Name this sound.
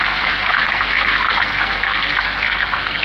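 water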